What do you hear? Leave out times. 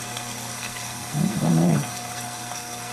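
Hot oil bubbling in a pot of frying chicken.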